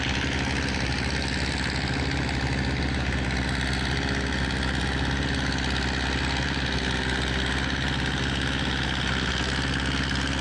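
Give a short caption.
Vintage Ford farm tractor's engine running steadily under load as it pulls a weight-transfer sled at a tractor pull.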